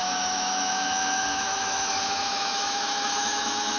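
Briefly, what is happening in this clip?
Bosch PS31 12V cordless drill/driver running steadily in low gear (speed one), backing a long TimberLOK wood screw out of a wooden stump under load. Its motor whine rises slightly in pitch.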